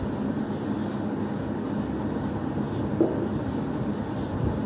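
Marker pen writing on a whiteboard: the tip rubbing and scratching faintly as words are written out.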